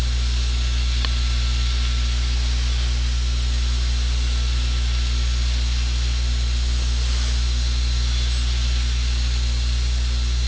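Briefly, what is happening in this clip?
Steady electrical mains hum.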